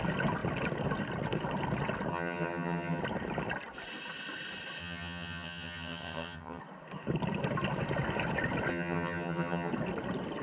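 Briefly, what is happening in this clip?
Scuba diver's own breathing through a regulator underwater.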